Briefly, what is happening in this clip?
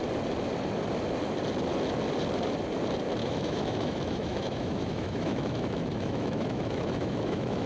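Steady wind rush over a helmet-mounted camera at road speed, mixed with the running of a 2007 Kawasaki Ninja 250's parallel-twin engine at a steady cruise.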